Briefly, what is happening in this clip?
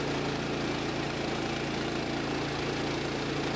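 Woodland Mills HM130 Max portable bandsaw mill running, its gas engine driving the band blade through an oak log as the saw head is pushed along the track.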